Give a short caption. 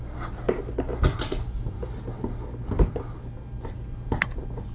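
Scattered clicks and knocks of a ratchet and socket being fitted to and worked on the final-drive drain plug of a Yamaha FJR1300.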